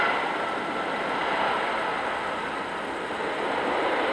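Twin jet engines of a Boeing 737 airliner during its landing roll just after touchdown: a steady rushing jet noise, with a faint high whine that fades within the first second or so.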